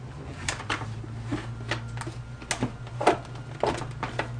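Two-battery replacement pack being pushed into the battery bay of an APC Back-UPS XS1000 UPS: a run of irregular plastic clicks and knocks as it slides in, over a steady low hum.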